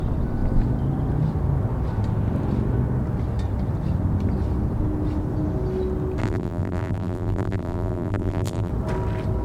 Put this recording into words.
Glockenläuten; Schritte im Kies; Vogelstimmen.